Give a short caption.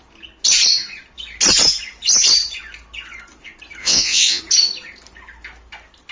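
Small pet parrots chirping in short, shrill bursts, on and off throughout.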